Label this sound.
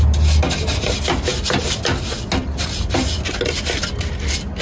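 brush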